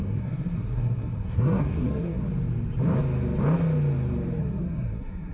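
Dodge Challenger R/T's Hemi V8 with a muffler delete, heard from inside the cabin. It idles with a deep rumble and is revved quickly three times, about one and a half, two and a half and three and a half seconds in, the pitch rising sharply and falling back each time.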